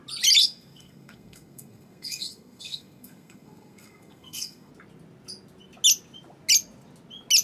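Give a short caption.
Young Fischer's lovebird, about two and a half months old, giving scattered single sharp chirps.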